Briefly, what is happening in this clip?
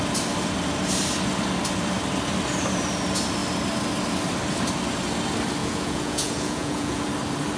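Automatic toilet-paper packaging machine running: a steady hum of motors and conveyors.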